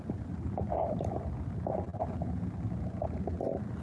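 Handling noise from a phone camera being set up: a sharp knock at the very start, then scattered faint taps and rubs against the phone.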